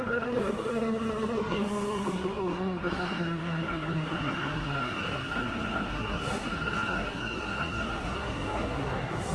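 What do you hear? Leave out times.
Bombardier R179 subway train pulling into a station and braking to a stop, over the rumble of wheels on rail.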